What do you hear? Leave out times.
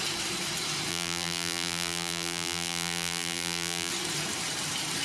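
Roasted peanut peeling machine running steadily: an even motor hum under a dense, continuous hiss from the machine.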